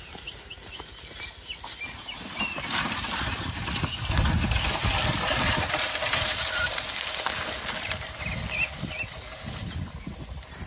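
A bundle of green bamboo poles dragged along a dirt path, scraping and rustling over the ground with the puller's footsteps. It grows louder as it passes close, loudest about four and a half seconds in, then fades as it moves away. Faint bird chirps are heard a few times.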